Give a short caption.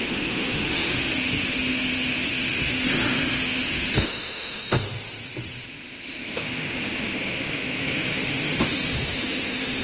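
Aluminium window-frame corner crimping press running with a steady machine noise.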